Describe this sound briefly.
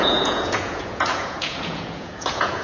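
Table tennis ball clicking off rackets and bouncing on the table during a serve and its return: a quick, uneven series of about eight sharp clicks.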